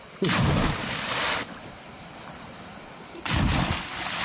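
Small sea waves breaking on the shore: two surges about three seconds apart, each starting sharply and dying away over about a second, over a steady high hiss.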